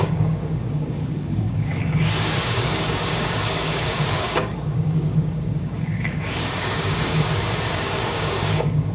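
E-cigarette with a dragon nano coil being drawn on: a hiss of air pulled through the atomizer as the coil fires, each drag lasting about two and a half seconds. The hiss stops for about two seconds between drags while the vapour is exhaled.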